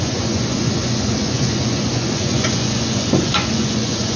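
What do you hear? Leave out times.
Pork chow mein sizzling in a frying pan.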